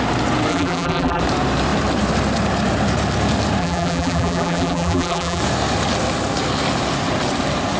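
2012 CAT TH407 telehandler's diesel engine running steadily as the machine drives off and turns, with one short knock a little past halfway.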